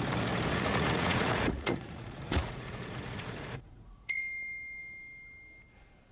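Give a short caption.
Truck traffic going past on a highway.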